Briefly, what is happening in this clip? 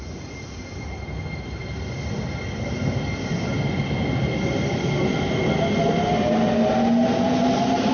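JR 205-series electric commuter train pulling out of the station and accelerating past: its motor whine rises steadily in pitch under the rumble of the wheels on the rails.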